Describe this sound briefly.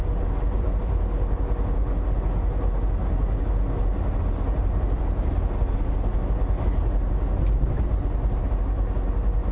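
Steady low drone inside a semi-truck's cab cruising at highway speed: the engine, tyres and wind blend into an even rumble, with faint steady hums above it.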